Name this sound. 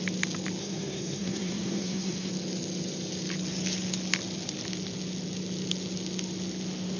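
frying fish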